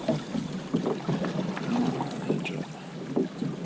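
Wind buffeting the microphone on a small boat at sea, an uneven rushing with a few short knocks scattered through it.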